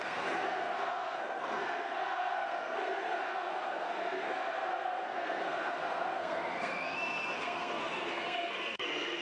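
Football stadium crowd cheering and chanting after a penalty goal in a shootout. High, shrill whistling rises over the crowd about six and a half seconds in.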